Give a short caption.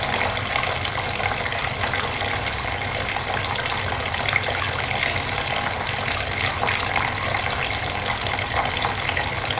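Tabletop waterfall fountain running: thin streams of water falling from its top ledge into a shallow basin, a steady splashing trickle.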